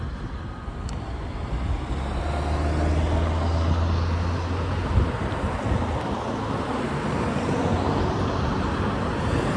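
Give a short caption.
Freight train rolling past.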